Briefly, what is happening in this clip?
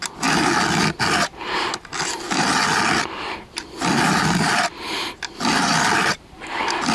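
Round file rasping by hand across a chainsaw chain's cutter tooth to sharpen it.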